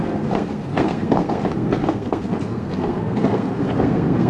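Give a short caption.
Many soldiers' boots marching in quick time on a paved parade square: a dense clatter of footsteps.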